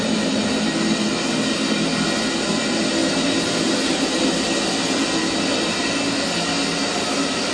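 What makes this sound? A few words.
ambient drone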